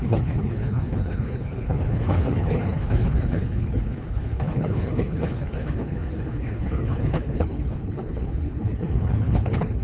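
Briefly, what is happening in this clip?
Double-stack container freight train passing at close range.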